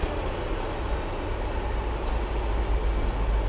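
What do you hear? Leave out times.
Steady low roar of a gas burner firing under a large aluminium soup pot, with a couple of faint clinks from the ladle stirring in the pot.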